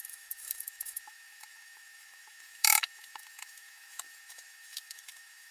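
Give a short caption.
Crib parts and hand tools being handled during reassembly.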